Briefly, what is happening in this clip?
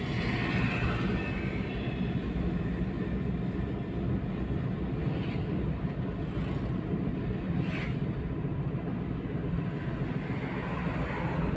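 Steady rumble of a car's engine and tyres on the road, heard from inside the moving car's cabin, with a few brief swells of louder noise.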